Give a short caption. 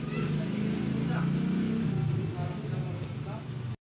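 A steady low hum, like a running motor.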